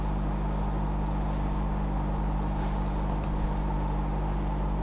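Steady low hum of room tone, even and unbroken, with no other distinct sound.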